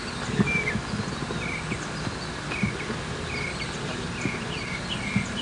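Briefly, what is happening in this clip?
Birdsong.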